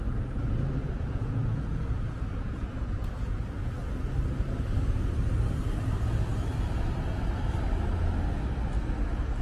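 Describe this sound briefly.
City traffic: a steady low rumble of motor vehicles passing on the street.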